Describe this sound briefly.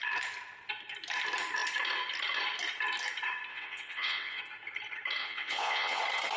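Balls rolling and clattering down a wooden marble run.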